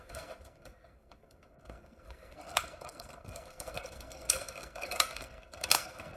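Clear plastic blister packaging crackling and clicking as it is cut and pried open with a Swiss Army knife, irregular snaps that grow louder and more frequent in the second half.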